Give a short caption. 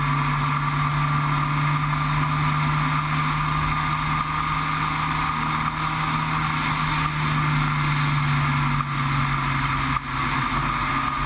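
Sports-racer race car engine running hard under way, heard on board, with a higher whine wavering above it and a constant rush of noise.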